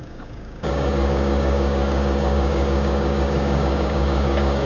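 Truck diesel engine running at a steady speed, heard from inside the cab as an even low hum with a hiss over it. It starts abruptly about half a second in.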